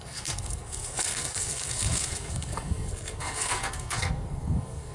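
Two sharp clicks, one at the very start and one about half a second later, then shuffling footsteps and scraping, rustling noises from someone moving about and handling a crossbow pistol.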